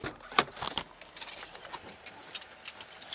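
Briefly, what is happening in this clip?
A car door being unlatched and pushed open from inside: a scatter of sharp clicks and rattles from the handle and latch, with keys jingling.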